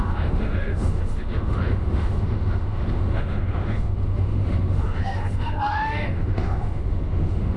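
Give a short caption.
Steady low road and engine rumble inside a car cabin at motorway speed, with voices of the passengers talking now and then over it.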